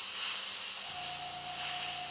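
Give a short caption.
Gravity-feed airbrush hissing steadily as it sprays gunmetal metallic paint.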